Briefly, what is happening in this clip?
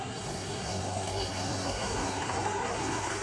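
Mahindra tractor's diesel engine running steadily under load, pulling a trailer full of soil.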